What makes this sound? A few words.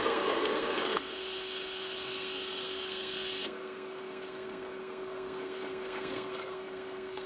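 power tool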